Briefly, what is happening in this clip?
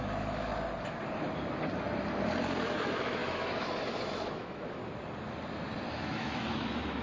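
Diesel engines of double-decker buses running and pulling past on the road, their engine note shifting with the revs, with surrounding road traffic.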